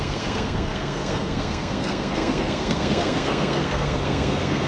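Sea waves washing and breaking against the boulders of a rock breakwater, with wind buffeting the microphone and a faint steady low hum underneath.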